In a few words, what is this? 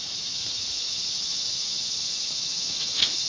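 cicada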